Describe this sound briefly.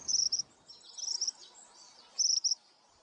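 Mantenan sepah padang, a minivet, calling.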